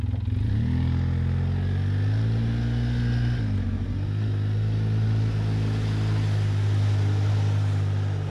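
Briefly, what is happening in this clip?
Quad bike (ATV) engine running on a trail under changing throttle, its revs rising and falling several times.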